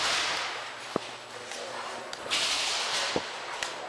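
Two loud swishing rustles of handling and movement noise on the camera's microphone, one at the start and one about two and a half seconds in, with a few sharp clicks in between.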